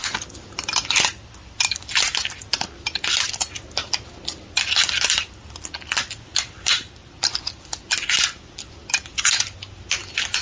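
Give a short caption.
Wooden toothpicks on gloved fingertips tapping and scratching on a glass beer stein.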